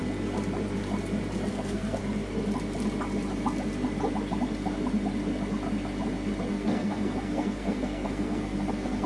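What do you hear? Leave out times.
Aquarium pumps and filtration running in a fish room: a steady low hum under a constant bubbling and trickling of water.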